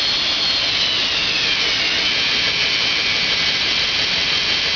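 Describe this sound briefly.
Zoomie Model 66 2x72 belt grinder started with a click.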